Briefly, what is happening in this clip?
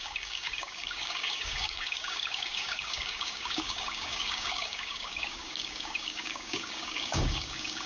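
Water trickling steadily.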